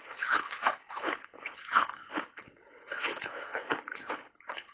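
Biting and chewing into a block of ice coated in matcha tea powder, a rapid run of sharp, irregular crunches with a short pause a little past halfway.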